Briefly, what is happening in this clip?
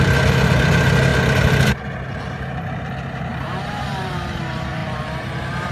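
An engine running steadily.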